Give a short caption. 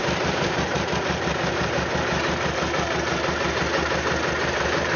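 Road roller's diesel engine running steadily with an even, rhythmic low pulse as the steel drum rolls slowly forward.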